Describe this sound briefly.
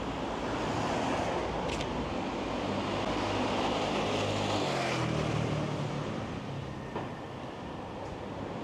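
City street traffic: cars passing close by.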